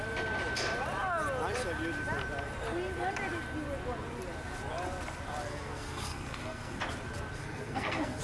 Les Andelys, France - Tourist going out
Recording of the american tourist of the Viking Kadlin boat, berthed like on the aerial view. They prepair a walk to the Château Gaillard, a famous old castle in Les Andelys (the name of this city is said Layz'Andlee). On the aerial view, I think the boat berthed is the Seine Princess, because of its colours.